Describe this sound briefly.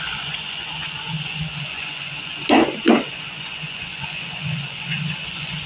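Hot oil sizzling and bubbling steadily in an aluminium kadai as dough sticks deep-fry.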